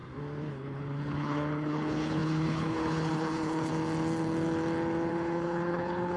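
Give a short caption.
Peugeot 106 XSi's four-cylinder petrol engine revving hard through the gears, its pitch climbing and dropping with each shift.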